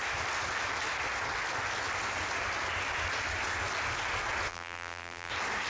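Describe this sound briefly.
A roomful of guests applauding together, a steady, even clapping.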